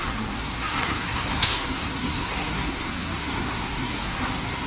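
Steady low room rumble and hiss with a faint hum, no note sounded: the instrument is not struck. A faint brief rustle comes about a second in.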